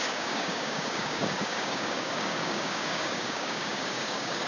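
Rough storm surf surging and breaking against a rock revetment: a steady, unbroken rush of waves.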